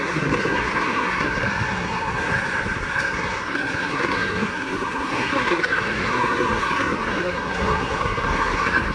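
2023 KTM Freeride E-XC electric dirt bike underway, its motor and drivetrain whining in several tones that rise and fall in pitch with speed, over steady rattle and tyre noise from the rough dirt trail.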